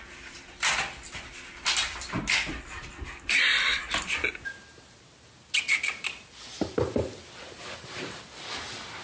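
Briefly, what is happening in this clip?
Dogs vocalising.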